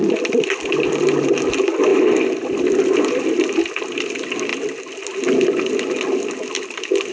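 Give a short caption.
Muffled water noise from a camera held underwater.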